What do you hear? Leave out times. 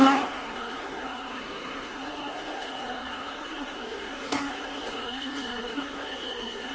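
Comfee juicer running steadily with a motor hum while crushing apple pieces.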